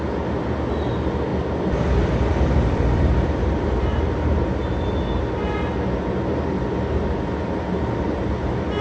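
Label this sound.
traffic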